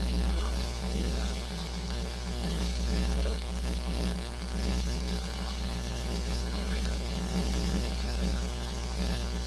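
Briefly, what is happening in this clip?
Steady 60 Hz mains hum with a buzz of many overtones, induced into the recording by a ground loop from running the camera off its AC adapter.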